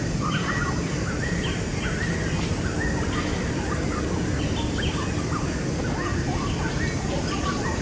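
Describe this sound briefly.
Outdoor ambience.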